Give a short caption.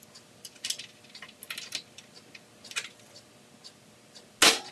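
Scattered clicks and knocks of metal hardware being handled.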